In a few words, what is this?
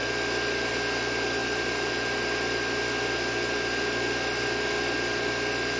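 water pump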